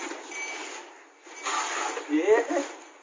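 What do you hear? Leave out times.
Scraping and scuffling in loose, dry dirt in irregular bursts, as a stick-like hand tool is worked through the soil, with a few short knocks.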